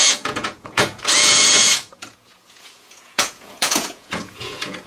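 Power drill-driver backing out the two screws that hold an old furnace ignition control board, in two short runs: a brief one at the start and a second, about a second long, about a second in. A few light clicks and knocks follow.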